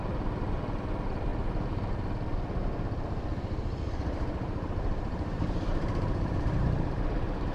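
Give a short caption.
Motorcycle being ridden: the engine runs steadily with its fast low pulsing under a continuous rush of road and wind noise.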